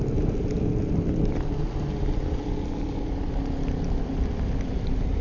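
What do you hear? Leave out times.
Yamaha Aerox 155 scooter engine pulling away and accelerating, its pitch rising.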